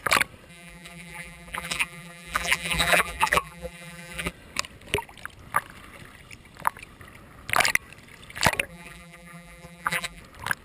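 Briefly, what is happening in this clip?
Small sea waves slapping and sloshing against a camera held at the water surface, in sharp irregular splashes.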